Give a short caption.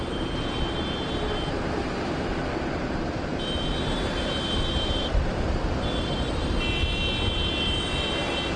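A column of farm tractors drives past with diesel engines running.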